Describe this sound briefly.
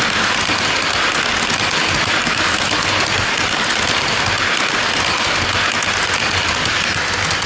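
HO-scale model train running on KATO Unitrack.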